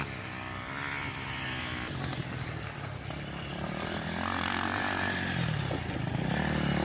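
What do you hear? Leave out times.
Racing quad bike (ATV) engines revving loudly, their pitch climbing and falling again and again as the riders accelerate and back off.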